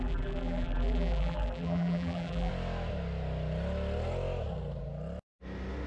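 Side-by-side UTV engine revving up and down several times. The sound drops out for a moment about five seconds in, then comes back as a steadier engine note.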